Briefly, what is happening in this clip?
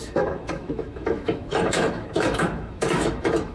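Wire warming rack of a Weber Genesis II gas grill rattling and clinking against its mounts as it is wiped by hand.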